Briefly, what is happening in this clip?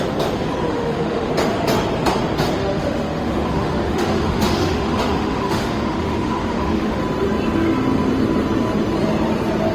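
An R188 subway train on the 7 line pulls into an underground station.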